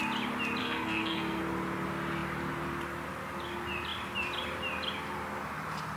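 A songbird sings two short phrases of quick repeated slurred whistled notes, a few seconds apart, over a steady low hum and constant outdoor background noise.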